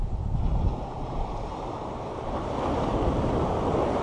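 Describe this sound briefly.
Small beach surf breaking and washing up the sand, with wind rumbling on the microphone.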